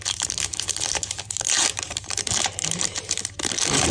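Foil wrapper of an Upper Deck hockey card pack crinkling and tearing as it is slit open and the cards are pulled out, with louder crackling about halfway through and again near the end.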